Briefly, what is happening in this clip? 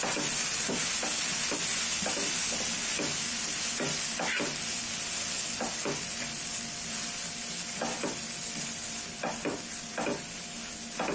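Onion, tomato and spice powders sizzling in a nonstick kadai while a wooden spatula stirs and scrapes against the pan in irregular strokes.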